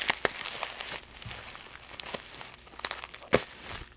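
Plastic bubble wrap crinkling and rustling as it is handled and unwrapped: a dense crackle for about the first second, then sparser crinkles with one sharp crackle near the end.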